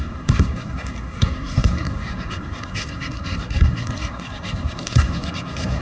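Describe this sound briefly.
A dog panting.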